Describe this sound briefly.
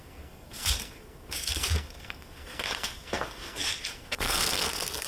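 Crinkling and rustling of something being handled, in irregular bursts, with a couple of sharp knocks.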